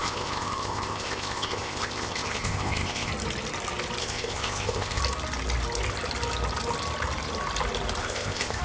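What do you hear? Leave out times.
A steady trickle of water falling from a pipe outlet onto the surface of a small tub pond, splashing and bubbling.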